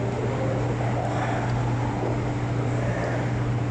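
A steady low machine hum, even throughout, with no clear changes.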